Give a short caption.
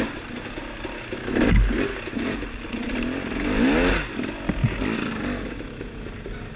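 Dirt bike engine being ridden off-road, revving up and down as the throttle is worked. A few sharp loud knocks or thumps cut in.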